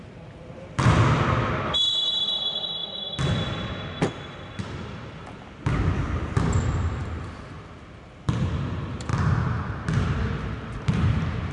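A basketball bouncing on a hardwood court, about ten irregular dribbles roughly a second apart, each echoing in a large, empty hall. A steady high tone sounds for about three seconds, starting a couple of seconds in.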